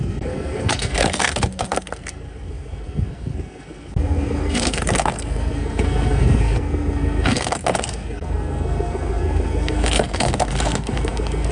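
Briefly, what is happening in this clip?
Plastic toy cars cracking and snapping under a car tyre as it rolls over them, in about ten sharp bursts spread through, over the low rumble of the car's engine running.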